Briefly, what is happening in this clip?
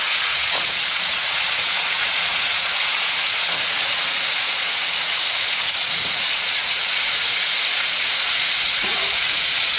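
Masala-coated fish pieces frying in hot oil in a steel kadai, a steady loud sizzle throughout.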